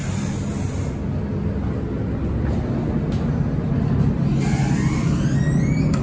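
Steady low hum inside an elevator car, with a short rising whine about four and a half seconds in and two sharp clicks close together near the end as a floor call button is pressed.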